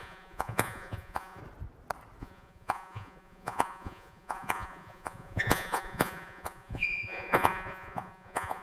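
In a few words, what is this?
table tennis ball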